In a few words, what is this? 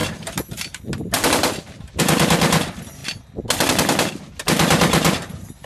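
machine gun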